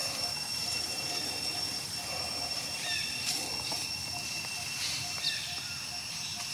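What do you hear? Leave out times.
Forest ambience dominated by a steady high-pitched insect drone.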